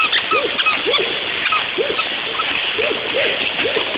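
A dog's plush squeaky chew toy, shaped like a furry goldfish, squeaking as the dog bites down on it: short squeaks that rise and fall in pitch, at an uneven rate of about two a second.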